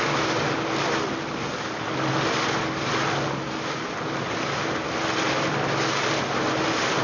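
A boat's motor hums steadily under a rush of wind on the microphone and water washing along the hull. The rushing swells and fades roughly once a second as the boat moves through the water.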